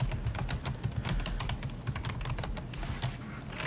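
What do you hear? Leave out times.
Typing on a computer keyboard.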